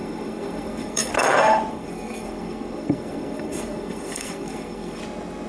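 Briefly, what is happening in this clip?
Kitchenware clattering on a work surface.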